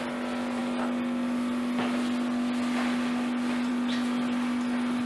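A steady, even hum at one low-mid pitch, with faint room noise and a few soft ticks.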